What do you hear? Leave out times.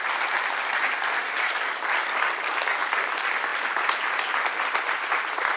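Audience applauding.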